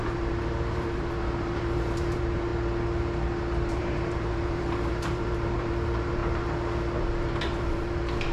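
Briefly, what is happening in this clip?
Steady mechanical hum with one constant tone running through it, like a fan or similar machine running.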